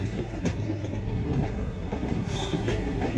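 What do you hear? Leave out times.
Freight train of tank cars and boxcars rolling past: a steady rumble of steel wheels on rail, with clicking as the wheels cross the rail joints.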